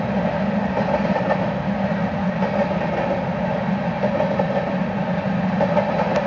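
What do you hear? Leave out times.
Loaded grain hopper cars of a freight train rolling past, a steady rumble and rush of steel wheels on rail.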